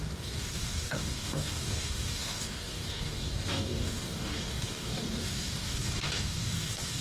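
Whole fish sizzling steadily as it pan-fries in oil, with a few sharp knife taps on a cutting board while green onions are chopped; the loudest taps come as a quick pair near the end.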